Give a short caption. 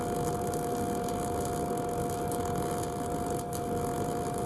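MIG welding arc running steadily as it lays a horizontal (2G) root pass, a continuous even noise with two steady tones running underneath.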